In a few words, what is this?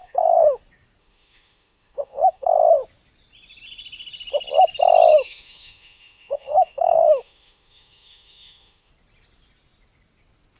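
dove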